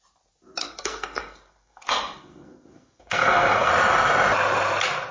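Niche Zero conical burr coffee grinder running for about two seconds, grinding at its finest setting. A short rattle and a sharp click come before it.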